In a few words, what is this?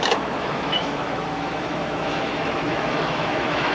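telephone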